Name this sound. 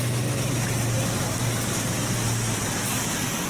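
vehicle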